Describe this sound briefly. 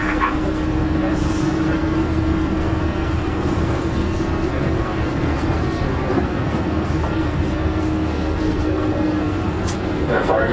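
Steady low drone of a tour bus's engine heard from inside the cabin, with a faint steady tone running under it. Bursts of indistinct talk come and go over it.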